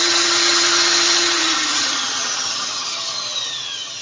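Metabo GE 710 Plus electric die grinder running free at speed setting 3 with a steady high whine, then switched off about one and a half seconds in and winding down, the whine falling in pitch and fading.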